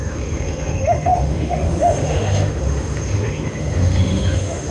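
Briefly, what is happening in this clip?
Dawn chorus of several birds: many short, quick, falling chirps and lower choppy calls throughout, over a low rumble and a faint steady high tone.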